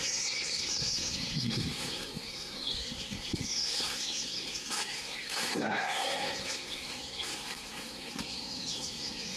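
A flock of small songbirds calling with many short, high chirps, over soft rustling of footsteps in dry fallen leaves. About five and a half seconds in comes one louder, short falling sound.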